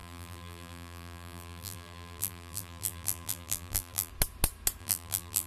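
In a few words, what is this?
pliers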